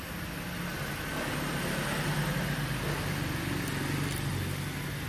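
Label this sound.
vehicle engine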